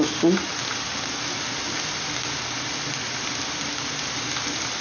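Onions, green peppers and tomato paste sizzling steadily in oil in a frying pan, with scattered faint crackles.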